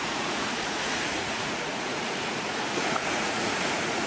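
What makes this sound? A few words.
ambient noise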